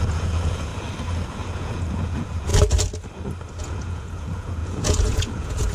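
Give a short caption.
A bird scrabbling inside a hole and pushing against a plastic-bottle trap: scraping and rustling with crinkling plastic, coming and going in spells.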